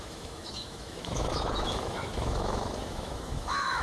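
Sparrows fluttering right at the microphone: a low rushing rumble of wingbeats about a second in, lasting a couple of seconds, with a few short high chirps. A lower single call comes near the end.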